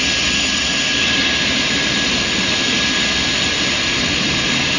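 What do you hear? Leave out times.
Twin-engine turbine helicopter running on the ground: a loud steady turbine whine over rotor noise.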